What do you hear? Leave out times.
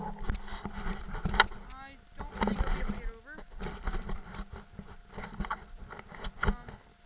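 Close rustling, crackling and knocking of brush and handling against the camera's rubber case as someone pushes through thorny undergrowth.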